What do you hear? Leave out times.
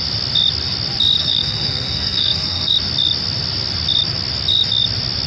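Tropical forest insects.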